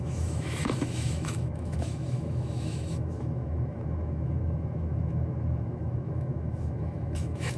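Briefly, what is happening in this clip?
Album packaging being handled and unpacked: bursts of paper and plastic scraping and rustling that come and go.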